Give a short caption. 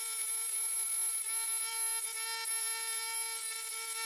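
A Dremel rotary tool with a cut-off wheel, whining steadily at high speed as it cuts and trims thin sheet metal.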